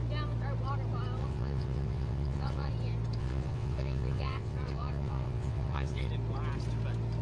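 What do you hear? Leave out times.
Side-by-side utility vehicle's engine running at a steady speed, heard from inside the cab.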